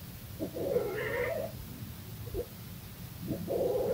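Persian cats mating, with a cat giving faint, low drawn-out yowls: one about half a second in lasting about a second, and another starting near the end.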